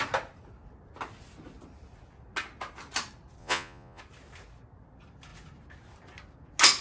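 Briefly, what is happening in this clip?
Scattered knocks and clacks of handling gear on a wooden shooting bench.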